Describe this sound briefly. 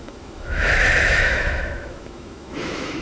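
A woman breathing slowly and deeply in a demonstration of diaphragmatic belly breathing.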